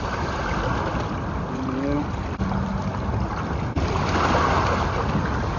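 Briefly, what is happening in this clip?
Steady wash of seawater lapping at the shore.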